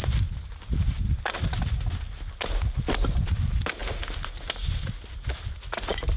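Footsteps crunching through dry fallen leaves, with sharp, irregular snaps of twigs underfoot. A dog trots through the leaves too in the second half.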